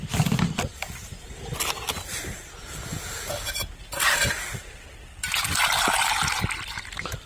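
Water poured from a bottle into a metal cook pot: a short splash, then a steadier pour lasting about a second and a half, among light knocks of handling the pot.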